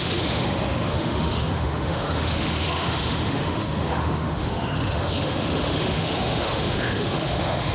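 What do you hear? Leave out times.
Outdoor garden ambience: a steady background hiss with a few short, high bird chirps.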